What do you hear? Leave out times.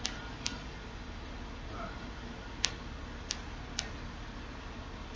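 About ten sharp, short clicks at irregular spacing, over a steady low hum.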